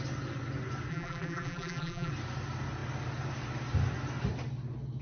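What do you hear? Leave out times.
Kitchen tap running as something is rinsed, over a low steady hum.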